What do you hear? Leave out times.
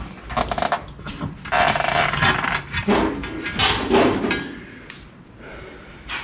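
Rubber inner tube being worked into a tractor tire on a steel rim.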